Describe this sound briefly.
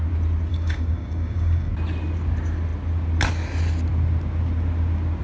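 Miniature glass oil lamps with brass burners being handled: small clinks and taps of glass and metal.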